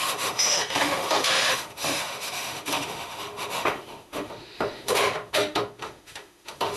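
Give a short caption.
A jacketed electrical cable being fed and pulled through a hole in a steel control-box enclosure, rubbing and scraping against the panel and wiring in a run of irregular strokes.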